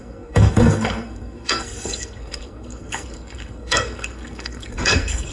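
Penne being stirred through a thick cream sauce in a nonstick skillet: wet stirring sounds with a utensil clicking against the pan, and a louder clunk about half a second in.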